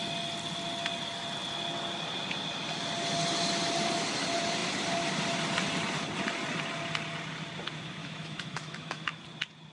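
Vehicle engines running steadily under a steady high-pitched tone. Near the end the rumble drops away and a run of sharp, irregular clicks follows.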